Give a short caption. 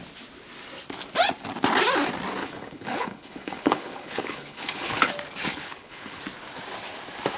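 Zipper on a StarFrame Brick disc golf bag being pulled closed, with rustling of the bag's fabric as it is handled.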